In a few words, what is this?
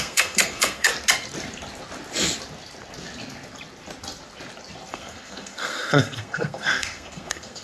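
clicks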